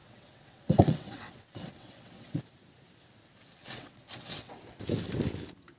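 Metal kadai set down with a knock on a wood-fired mud stove about half a second in, followed by scattered light knocks and rustles of the pan and dry twigs being handled at the fire, with a longer rustling scrape near the end.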